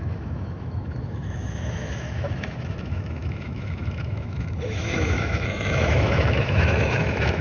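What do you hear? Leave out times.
The electric motor of a Carbon Cub S+ RC plane whines faintly at low throttle as the plane taxis over asphalt.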